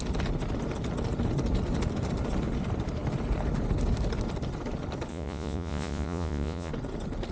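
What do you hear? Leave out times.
Mountain bike rolling down a rough singletrack trail.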